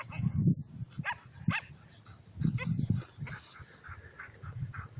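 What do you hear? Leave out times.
German Shepherd dogs barking and yipping in play.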